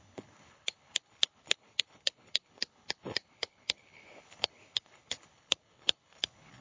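Copper-faced peg hammer driving a metal tent stake: about eighteen quick, ringing metallic strikes, three to four a second, with a brief pause about two-thirds of the way through.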